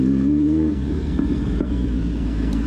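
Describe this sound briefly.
Kawasaki Z900's inline-four engine running at low road speed.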